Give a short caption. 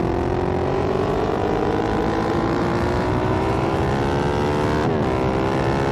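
Ducati sportbike engine under hard acceleration, its pitch climbing steadily.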